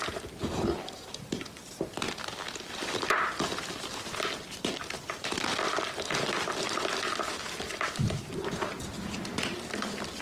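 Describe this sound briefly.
Blocks of reformed gym chalk crushed and crumbled by hand into loose chalk powder: a continuous run of dry crunching and crumbling with irregular sharp snaps.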